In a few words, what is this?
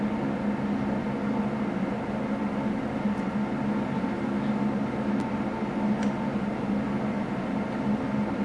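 machine hum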